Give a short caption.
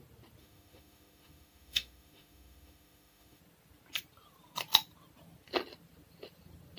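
Close-up eating sounds: a raw carrot stick bitten and chewed, a series of short, crisp crunches at irregular intervals.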